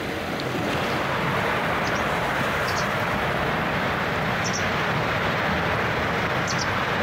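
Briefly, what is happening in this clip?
Small sea waves washing in over rock ledges and a shingle beach.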